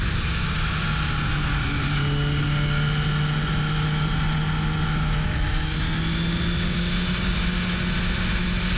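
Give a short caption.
Suzuki GSX-R 600 SRAD inline-four sportbike engine running under way, its note shifting up and down a few times as the revs change, over a steady rush of wind noise.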